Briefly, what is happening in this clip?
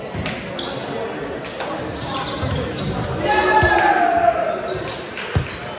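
Volleyballs being struck and bouncing on a hardwood gym floor, with players shouting and chattering in the echoing hall.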